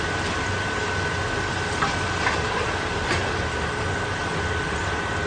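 Hot cooking oil sizzling steadily as a batch of seasoned fries fries in it, with a few faint clicks of a metal slotted spoon against the pan.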